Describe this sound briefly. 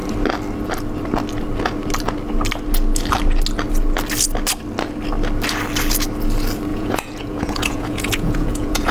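Close-miked biting and chewing of crispy fried chicken legs, with many sharp crunches in quick succession as the meat is pulled from the bones. A faint steady hum runs beneath.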